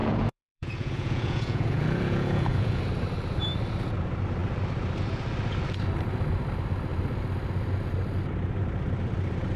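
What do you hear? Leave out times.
Motor vehicle engines running, a steady hum.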